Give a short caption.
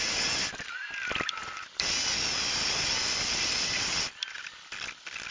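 Benchtop wood lathe running with a cloth pressed against the spinning wood, making a steady hiss.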